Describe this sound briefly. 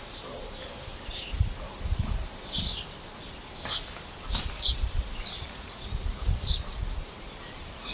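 Small birds chirping repeatedly in short, high calls.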